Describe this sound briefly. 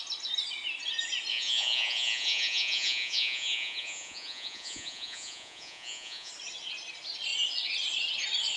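A morning chorus of many songbirds singing together.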